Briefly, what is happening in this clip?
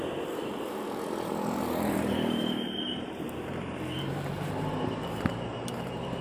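Motor traffic passing close by: car and motorbike engines rising and falling in pitch as each goes past.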